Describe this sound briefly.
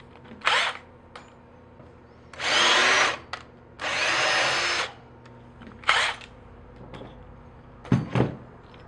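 Electric drill running, most likely drilling the aluminium frame.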